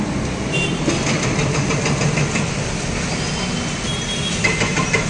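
Steady low engine and road rumble of slow traffic, heard from inside a car's cabin on a flooded street, with a few short high-pitched tones cutting in about half a second in and near the end.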